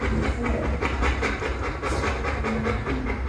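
A livestock guardian dog panting faintly and quickly, about four breaths a second.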